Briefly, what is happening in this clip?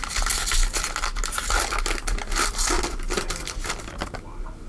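The wrapper of a Panini Prestige football card cello pack being torn open and crinkled by hand.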